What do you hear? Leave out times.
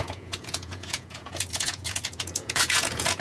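Foil wrapper of a hockey-card pack crinkling and tearing as it is opened, with cards being handled.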